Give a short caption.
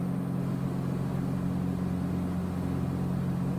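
Cabin drone of a Cessna 421 Golden Eagle's two geared, turbocharged Continental piston engines and propellers in flight.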